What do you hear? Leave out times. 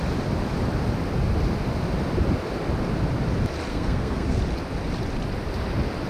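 Wind buffeting the microphone over surf washing up the beach: a steady, gusty rush heaviest in the low end.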